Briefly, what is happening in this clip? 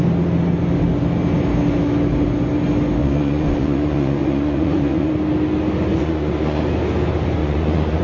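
Diesel railcar running at steady speed, heard from inside the passenger cabin: a continuous engine drone and wheel-on-rail rumble.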